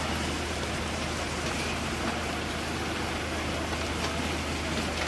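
A vehicle engine running steadily, a constant low hum under a broad rushing hiss.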